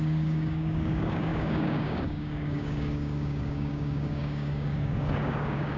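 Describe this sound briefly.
20 hp Evinrude outboard running steadily at cruising speed, driving a small hydroplane at about 30 km/h.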